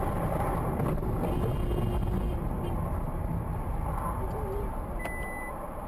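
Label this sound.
car interior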